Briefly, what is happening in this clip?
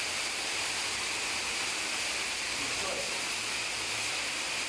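Steady rush of flowing water from an underground cave stream, with faint voices now and then.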